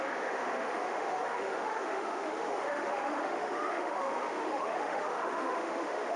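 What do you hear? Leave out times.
Steady murmur of a large arena crowd, many voices blending into an even hum.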